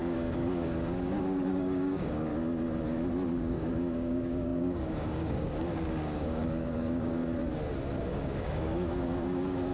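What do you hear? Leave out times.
Dirt bike engine heard from on board while riding a sand track, revving up and down with gear changes.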